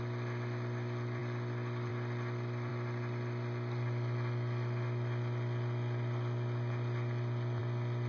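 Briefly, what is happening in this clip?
Steady low electrical hum of running reef aquarium equipment.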